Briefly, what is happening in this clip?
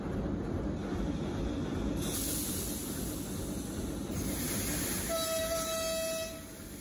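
TEM18DM shunting diesel locomotive running steadily as it moves along the track.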